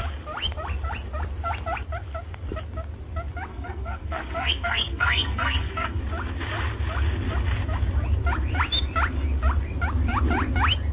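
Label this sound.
small animal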